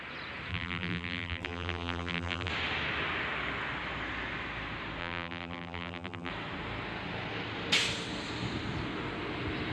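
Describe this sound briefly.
Road traffic passing close by, swelling and fading.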